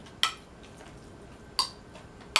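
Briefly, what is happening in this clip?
A metal spoon clinking against a glass jar while meat is scooped out of it: four sharp, ringing clinks, unevenly spaced, with little between them.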